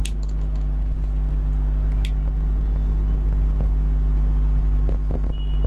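A steady low hum runs throughout, with a few faint clicks from a marker on a whiteboard and a short squeak near the end.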